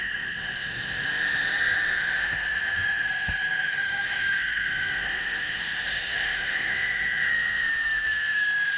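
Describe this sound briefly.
Zipline trolley pulleys running along the steel cable.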